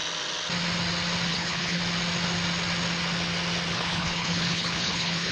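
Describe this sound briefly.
Angle grinder running steadily, its abrasive disc grinding the steel blade of a hand pruner and throwing sparks.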